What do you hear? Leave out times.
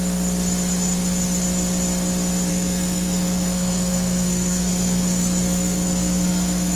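Steady low electrical hum with a faint, thin high-pitched whine above it, unchanging throughout: mains hum on an old recording's audio track, with no other sound standing out.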